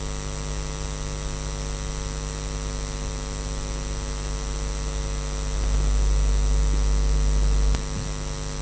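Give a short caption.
Steady electrical mains hum from a stage PA system with an open microphone.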